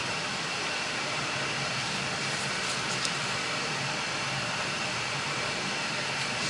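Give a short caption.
Steady faint hiss of room tone, with a few soft clicks and rustles from a folding knife being handled in gloved hands.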